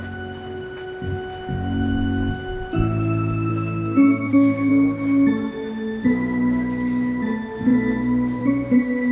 Qingshui District, Taichung - funeral ceremony
Traditional funeral ceremony in Taiwan, Zoom H4n + Soundman OKM II